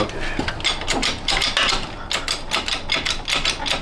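Quick, irregular metallic clicking and clatter from the hand-pumped bottle jack of a shop press being worked by its handle.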